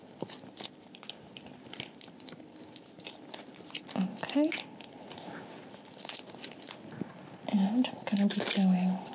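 Close-miked rustling, crinkling and clicking from a speculum and exam drape being handled, with a brief murmured voice about four and a half seconds in and again near the end.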